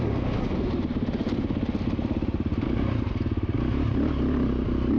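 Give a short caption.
2024 Gasgas EC350F enduro bike's 350 cc four-stroke single-cylinder engine running hard under load, its revs rising and falling continually with throttle and gear changes.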